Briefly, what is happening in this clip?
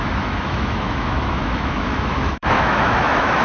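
Street traffic noise: a steady hiss of cars on the road.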